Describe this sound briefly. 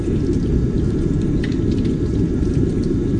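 Steady low rumbling drone.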